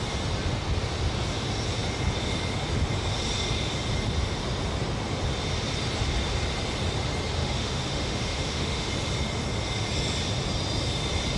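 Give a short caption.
Steady outdoor din of heavy construction machinery, such as backhoes and excavators, running at a distance, with a constant low rumble and a few small knocks.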